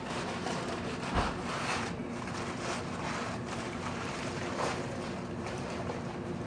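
Aluminium foil crinkling in repeated short crackles as it is peeled open from around a smoked brisket, over a steady background hum, with one low thump about one and a half seconds in.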